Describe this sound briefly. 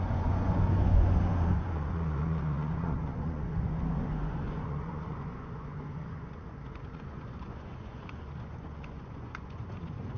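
Motor vehicles passing on a road.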